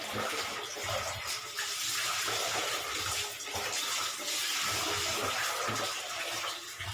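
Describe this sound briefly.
Water sloshing and splashing as laundry gets its final rinse by hand in a plastic basin, with water scooped and poured from a plastic dipper.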